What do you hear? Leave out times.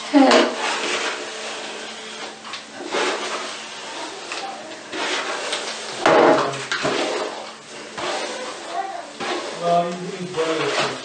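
A hairbrush drawn repeatedly through long hair, a run of short brushing strokes.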